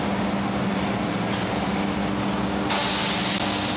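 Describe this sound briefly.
Industrial machinery in a fertiliser installation running steadily, with a constant droning hum.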